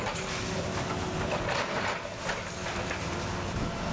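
Tracked hydraulic excavator working, its diesel engine running steadily under load, with scattered sharp knocks and cracks as the bucket breaks up the concrete structure.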